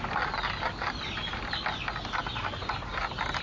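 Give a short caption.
Thin split bamboo strips rustling, scratching and clicking against each other as they are woven by hand into a basket. A chicken clucks briefly a couple of times.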